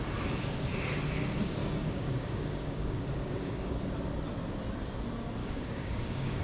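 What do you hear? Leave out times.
Steady background rumble with a low hum, the ambient noise of a busy indoor arcade; no single sound stands out.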